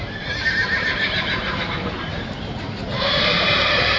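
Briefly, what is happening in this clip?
A horse whinnying.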